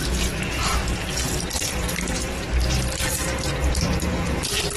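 Small wet clicks and squelches from hands and a knife working raw chicken meat off a wing bone, scattered irregularly over a low steady hum.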